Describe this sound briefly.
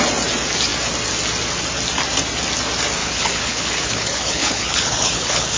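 Steady rush of sea water churning along a moving fishing boat's hull over a constant low engine hum, broken by a few sharp slaps and splashes.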